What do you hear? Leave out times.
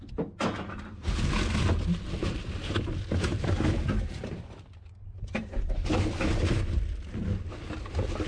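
Gloved hand rummaging through rubbish in a plastic wheelie bin: plastic wrappers, cardboard packaging and bags crinkling and rustling in bursts with short pauses, over a steady low rumble.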